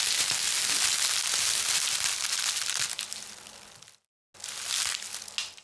Sound effects > Objects / House appliances
Wood Shavings Crackling and Handling
Handling, twisting, scrunching, squashing, tearing and slapping a handful of wooden shavings. Recorded on Rode NT1-A.
bush, chips, crack, crunch, noise, rustle, scrub, scrunch, shavings, sizzle, tear